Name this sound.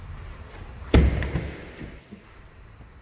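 car door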